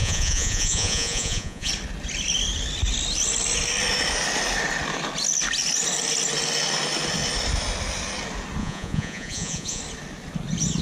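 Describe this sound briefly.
Brushless motor of a 1/18-scale LaTrax VR46 Rally RC car running on a 2S battery, giving a high whine that rises and falls in pitch over and over as the throttle is worked.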